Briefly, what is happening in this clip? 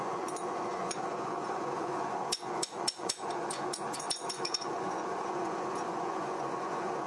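Gas forge burner running with a steady rushing noise.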